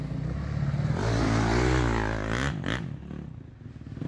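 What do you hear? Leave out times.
Enduro dirt bike engines revving hard as riders climb a muddy hill, the revs rising and falling as the wheels slip for grip.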